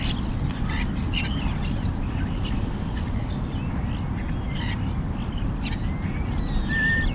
Crewe St, Seahouses, UK - Flocking starlings ...
Flocking starlings ... lots of mimicry ... clicks ... squeaks ... creaks ... whistles ... bird calls from herring gull ... lesser black-backed gull ... lavaliers clipped to a sandwich box ... background noise ... some wind blast ...